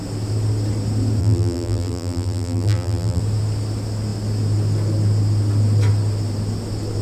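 Forest background of a steady high-pitched insect chorus, like crickets, over a steady low hum that is the loudest part. Two faint clicks come about three and six seconds in.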